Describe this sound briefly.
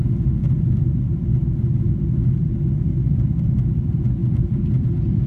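Steady, even rumble heard inside the cabin of a Boeing 777-300ER in flight: the drone of its GE90 engines and the rush of air past the fuselage.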